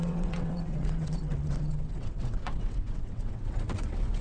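Rally car's engine heard from inside the cabin, holding a steady high note, then dropping about two seconds in as the driver comes off the throttle and settling at a lower pitch. Loose gravel and stones tick and knock against the car's underside throughout.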